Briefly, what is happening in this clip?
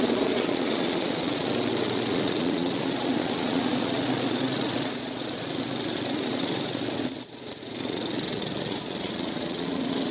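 Riding lawn mower's small engine running steadily while cutting grass.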